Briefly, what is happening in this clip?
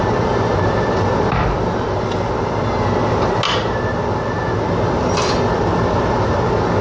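Kitchen noise.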